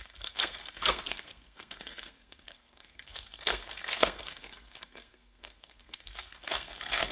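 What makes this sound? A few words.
card pack wrapper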